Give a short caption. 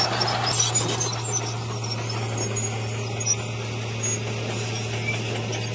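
Heavy earthmoving machinery working: a steady, loud diesel engine drone with squealing from a crawler bulldozer's steel tracks.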